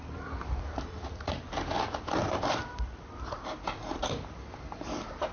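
A knife blade slitting the packing tape on a cardboard shipping box, with short scrapes and taps against the cardboard.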